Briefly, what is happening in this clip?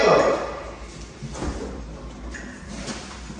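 A refrigerator door being opened, with a few sharp knocks and clunks, under low, indistinct talk.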